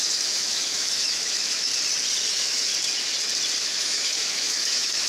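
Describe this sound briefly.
Huge numbers of swiftlets and bats flying in the cave make a dense, unbroken, high-pitched chorus of clicks and calls.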